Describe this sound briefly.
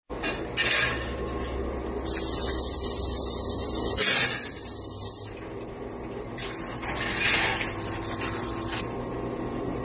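Water spraying in several bursts from a spring-hose pre-rinse sprayer into a stainless steel sink, with wire baskets clanking against the metal now and then.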